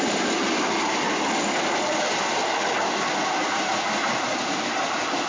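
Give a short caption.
A train running past on the rails.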